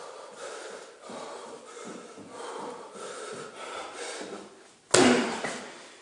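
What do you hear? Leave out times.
A man breathing hard from the exertion of sparring.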